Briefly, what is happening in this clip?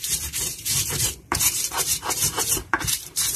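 Stone pestle (ulekan) grinding chillies, garlic and coriander seeds in a stone mortar (cobek): repeated scraping, crushing strokes of stone on stone, making sambal.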